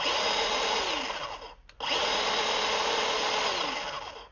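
Craftsman 20V 6-inch cordless pruning chainsaw running free with no load, its trigger pulled twice. Each time the electric motor and chain come up to speed at once, run steadily, then wind down with a falling pitch when the trigger is released. The first run lasts about a second and a half, the second about two and a half seconds. The chain speed is shown as not especially fast.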